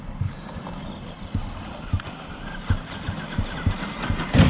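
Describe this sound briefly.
Electric Traxxas RC truck running.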